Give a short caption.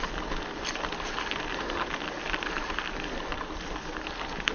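Mountain bike rolling along a forest trail: a steady rush of tyre and wind noise with many small crackles and clicks, as from twigs and gravel under the tyres.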